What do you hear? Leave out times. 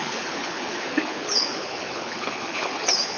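Outdoor ambience: a steady hiss.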